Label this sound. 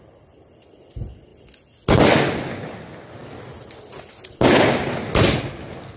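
fireworks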